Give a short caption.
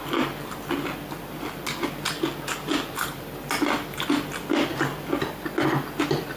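A person chewing and biting food close to the microphone.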